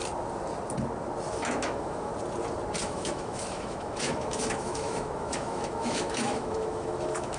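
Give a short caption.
Scattered sharp knocks and clicks of tools and metal car parts being handled, about eight spread irregularly.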